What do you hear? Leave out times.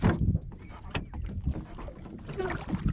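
Scattered knocks and clicks of a fishing net and gear being handled on the plank deck of a wooden boat, over a steady low rumble of wind on the microphone.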